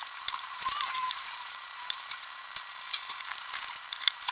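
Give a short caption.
Rapid crackling and clicking of a cardboard earphone box's packaging being handled and turned over in the hands.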